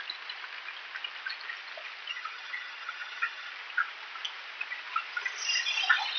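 Steady rain falling, with scattered drips and patters of drops close by. Near the end a louder hiss builds: a car's tyres on the flooded wet street.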